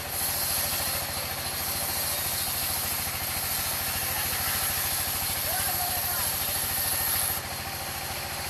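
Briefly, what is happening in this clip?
Belt-driven sawmill saw and its engine running steadily under load as it rips a log slab into boards: a constant mechanical drone with saw noise over it, without a pause.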